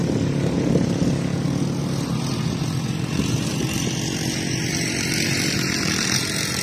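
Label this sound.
ATV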